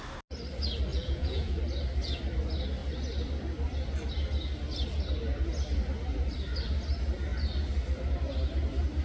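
A loud, continuous low rumble whose level flutters rapidly, with faint crowd voices and short, high falling chirps repeating about once or twice a second over it.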